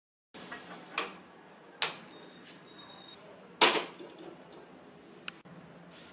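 Metal kadhai set down on a gas stove's burner grate with a loud clank about three and a half seconds in, after two lighter knocks, over a steady low hiss.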